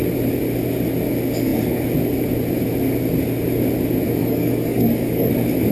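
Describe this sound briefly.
A steady low rumble with a hum underneath, unchanging throughout.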